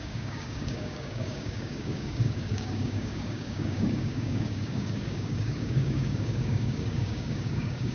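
Heavy rain pouring down onto standing water and concrete in a flooded courtyard, a dense steady hiss, with a continuous low rumble underneath.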